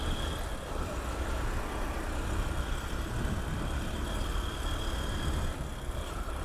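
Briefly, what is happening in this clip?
Honda NXR Bros 160 single-cylinder motorcycle engine running steadily while riding through town, with wind rumbling over the helmet-mounted microphone.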